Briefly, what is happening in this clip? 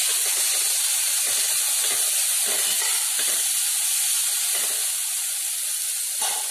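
Stir-fried vegetables sizzling and hissing in a hot stainless-steel kadai, vinegar having just been poured onto the hot pan, while a spatula stirs them.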